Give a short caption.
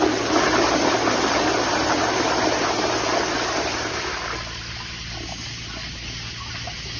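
A Sloan Regal flushometer flushing a 1992 Kohler Kingston wall-hung siphon-jet toilet at full water pressure.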